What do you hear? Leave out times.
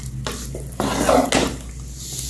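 Spoon stirring thick haleem in a pot: soft squelching of the paste with a few sharp clicks of the spoon against the pot, over a low steady hum.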